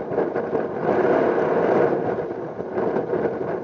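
Boeing 737 twin jet engines running with a rushing roar as the airliner rolls along the runway, swelling about a second in and easing toward the end.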